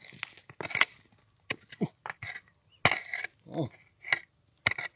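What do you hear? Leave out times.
Small hand pick chopping and scraping into dark, stony soil.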